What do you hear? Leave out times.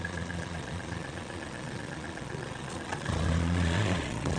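Tractor diesel engine idling steadily.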